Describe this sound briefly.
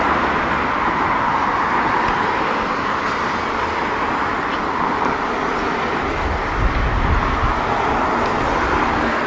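City street ambience: road traffic passing, its noise swelling and fading.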